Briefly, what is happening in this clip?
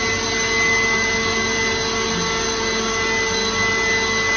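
Dog grooming blower running steadily, a loud rush of air with a steady high whine from its motor, blowing through a wet Newfoundland's coat.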